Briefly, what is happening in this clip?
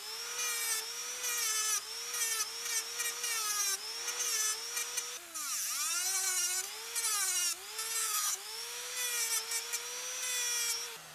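Motor-driven grinding wheel starting up and running with a steady whine.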